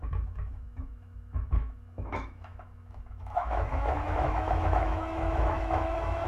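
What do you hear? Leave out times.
A few scattered taps and knocks.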